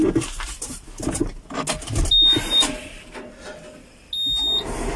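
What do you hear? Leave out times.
Inside a John Deere tractor cab, with the engine not yet started.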